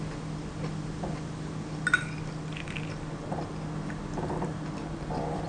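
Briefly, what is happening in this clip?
Close-miked chewing and mouth sounds of a person eating a cooked breakfast, with a few sharp clicks of cutlery on the plate.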